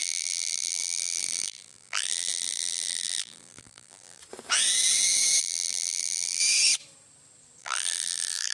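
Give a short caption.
Eagle giving loud, drawn-out screaming calls while feeding on fish.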